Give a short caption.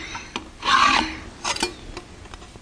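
Dial height gauge scriber scratching bend lines into Sharpie-coated stainless steel plate as the gauge slides across a granite surface plate.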